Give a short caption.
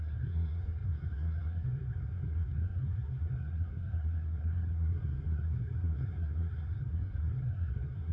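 Steady low rumble of airflow and engines inside an Airbus A330-200's flight deck on approach.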